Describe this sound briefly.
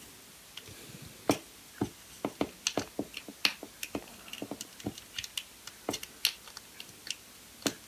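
Irregular light clicks and taps of hard plastic being handled: a small plastic electrical junction box and its snap-on cover worked by hand, a few sharper clicks among many faint ones.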